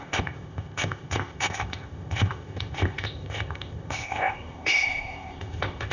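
Chef's knife dicing celery and carrot on a plastic cutting board: a steady run of quick chopping strokes, about two to three a second. A short ringing tone sounds about four and a half seconds in.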